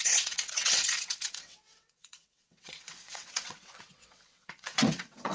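Plastic housing of a steam iron being handled and prised apart: crackling and clicking plastic, with a louder knock about four and a half seconds in.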